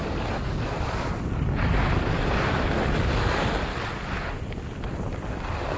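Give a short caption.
Wind buffeting the microphone of a camera held out on a pole by a skier going downhill, with the hiss of skis on the snow.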